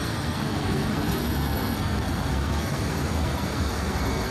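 Steady street noise: a low rumble of passing road traffic with no break or sudden sound.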